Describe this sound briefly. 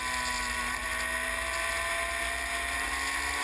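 Sylva Phoenix sports racer's engine running hard on track, heard from the cockpit.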